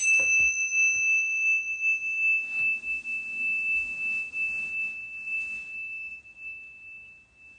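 A small meditation bell struck once, ringing with a clear high tone that fades slowly over about eight seconds. It marks the end of the journalling time. Faint rustles of movement sound under it.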